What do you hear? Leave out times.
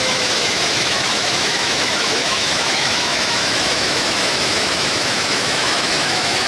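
Water pouring over a low stepped river weir, a steady rushing.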